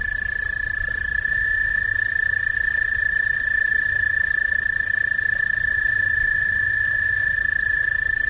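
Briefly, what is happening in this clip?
Frogs calling in a continuous high trill with no break, several voices overlapping at slightly different pitches.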